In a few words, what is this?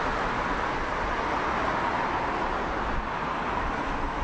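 machinery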